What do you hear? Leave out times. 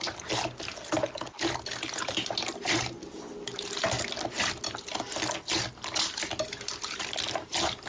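Hands squeezing and stretching clear slime packed with foam beads: a dense run of squishing and crackling clicks.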